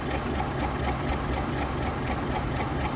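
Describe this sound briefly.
A heavy engine idling steadily with an even, rapid beat.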